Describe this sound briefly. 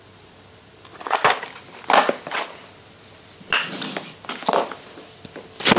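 Packaged fireworks being handled.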